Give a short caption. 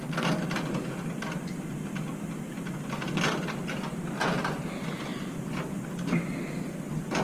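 Scattered sharp clicks and snaps, about six in all, from hand work on ballast wiring with wire strippers, over a steady low background hum.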